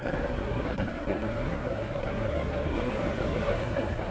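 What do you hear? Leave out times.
Motorcycle riding along the road, heard from the rider's position.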